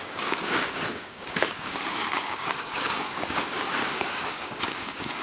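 A jacket being stuffed by hand into its own sleeve: continuous fabric rustling with small crackles.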